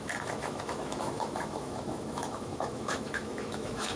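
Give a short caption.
Light scattered clicks and taps of small plastic cups as a dog nudges them with its nose and knocks them over on carpet while sniffing for treats, about eight irregular ticks.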